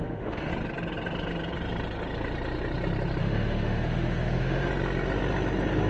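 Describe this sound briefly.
Heavy diesel engine of earthmoving equipment running at idle.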